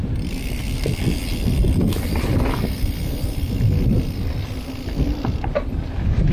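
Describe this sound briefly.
Mountain bike rolling along a dirt trail.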